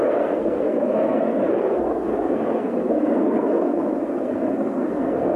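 Jet airliner's engines on the runway: a steady, loud rushing roar with no clear rise or fall.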